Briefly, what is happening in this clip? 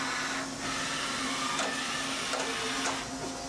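Makino MC-86 horizontal machining center's gear-driven CAT-50 spindle running at high speed.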